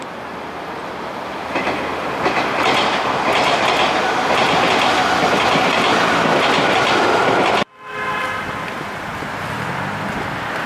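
A train passing, getting louder over a couple of seconds, its wheels clacking rhythmically over the rail joints. It cuts off abruptly about seven and a half seconds in, giving way to a steady hum of road traffic.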